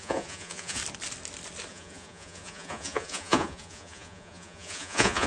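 Spec-D Tuning plastic headlight assembly being handled and set into place, with a few knocks and rattles. The loudest comes about three seconds in, and another cluster of knocks comes near the end.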